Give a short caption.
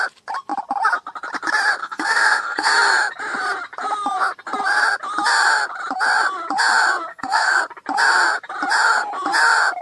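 White-breasted waterhen calling.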